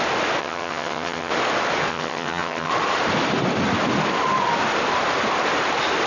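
Steady rush of a flowing salmon river's current, fairly quiet, with a faint thin whine around the middle and a soft low bump about three seconds in.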